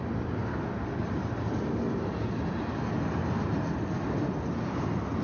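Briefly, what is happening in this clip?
Freight cars of a CN manifest train rolling past close by: a steady rumble of steel wheels on rail.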